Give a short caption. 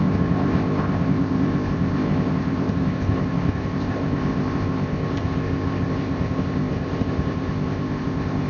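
Cabin noise inside an Airbus A350-900 taxiing, its Rolls-Royce Trent XWB engines at idle: a steady low rumble and hiss with a faint steady whine.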